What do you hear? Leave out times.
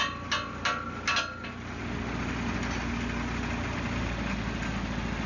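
Engine of a truck-mounted pump-pulling rig running steadily while a pump is pulled from an irrigation well.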